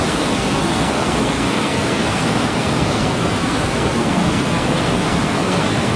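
Steady rushing of a cave's underground stream, an even hiss of flowing water that does not change.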